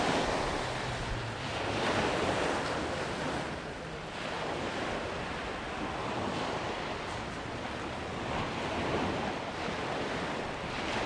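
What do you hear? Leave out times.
Sea surf washing onto a sandy beach.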